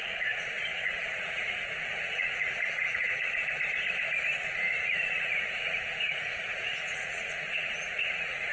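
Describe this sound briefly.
Nightingale singing: phrases of fast repeated notes alternate with single whistles and chirps, over a steady background hiss.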